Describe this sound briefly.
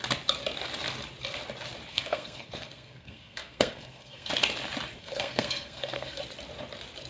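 Blocks of dyed gym chalk crushed and crumbled by hand: irregular dry crunching and crackling, with sharp clicks as chunks knock against the plate.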